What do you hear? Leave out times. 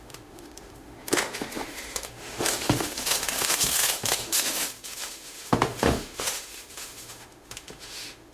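Clear plastic shrink-wrap being torn open and pulled off a boxed tablet, crinkling and crackling.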